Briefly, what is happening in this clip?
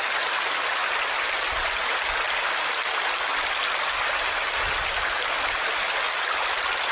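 Small waterfall of water pouring off a rock lip and splashing into a shallow pool, a steady, even rush of splashing water.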